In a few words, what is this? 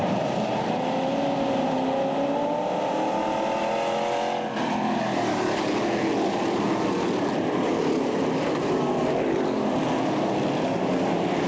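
race truck engine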